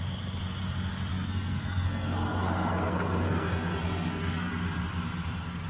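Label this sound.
bus engine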